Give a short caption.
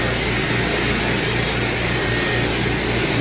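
Dyson hair dryer running steadily, an even rush of blowing air.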